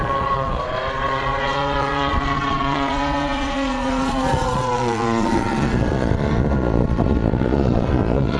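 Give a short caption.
Gas-powered engine and propeller of a radio-controlled float plane in flight. Its pitch swings down and up several times as the plane flies around.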